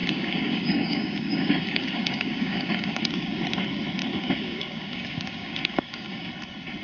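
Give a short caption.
Long freight train of covered wagons rolling away on the rails.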